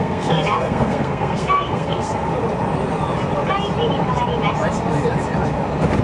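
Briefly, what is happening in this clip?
A train running along the track, heard from inside the carriage as a steady low rumble, with people talking over it throughout.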